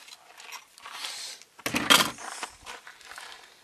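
Handling noises as an AR-style rifle is lifted and moved: rustling, then a clunk about two seconds in as it is set down on a plastic folding table.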